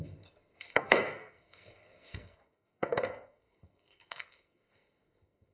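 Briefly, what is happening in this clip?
A raw whole chicken being cut up with a kitchen knife on a wooden cutting board: about five separate chops and cracks.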